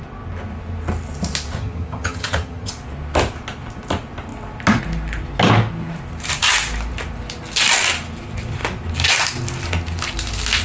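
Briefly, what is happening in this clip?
Dry wrapping crinkling and crackling in irregular bursts as it is crumpled and pulled away by hand.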